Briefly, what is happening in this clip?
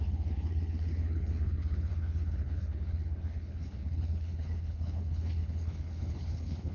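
KiwiRail DL-class diesel-electric locomotive passing close by.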